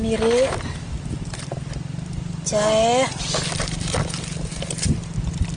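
A person's voice in a few short syllables, with light clicks of peeled garlic pieces being dropped into a clay mortar, over a steady low hum.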